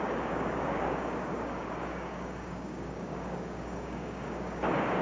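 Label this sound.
ocean waves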